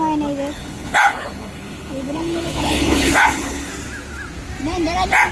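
A dog barking three times, about two seconds apart, with people talking quietly in between.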